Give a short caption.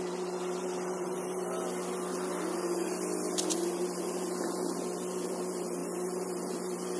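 Small engine of lawn power equipment running steadily at a constant pitch.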